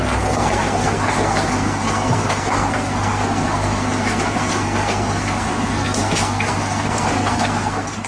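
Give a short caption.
Water churning and splashing as a crowd of koi jostle at the pond surface: a dense wash of water noise with many small splashes over a steady low hum.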